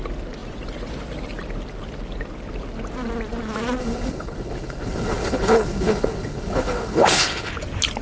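A housefly buzzing in short wavering passes, then one sharp whip-like snap about seven seconds in, the frog's tongue lashing out at the fly, followed by a few faint clicks.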